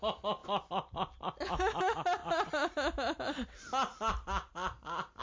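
People laughing hard: a quick run of repeated ha-ha pulses, about five a second.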